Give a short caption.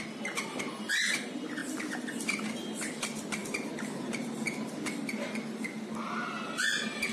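Cockatiels at a plastic tub of water: many small clicks and taps from beaks and claws on the plastic and water.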